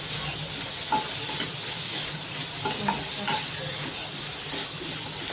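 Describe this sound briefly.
Ridge gourd pieces sizzling in oil in a wok while a wooden spatula stirs them, with a steady hiss and now and then a sharp knock or scrape of the spatula against the pan.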